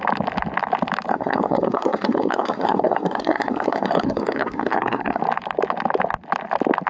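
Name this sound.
underwater crackle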